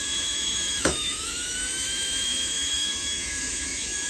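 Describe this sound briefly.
Electric precision screwdriver whining steadily at a high pitch as it backs out the battery screws.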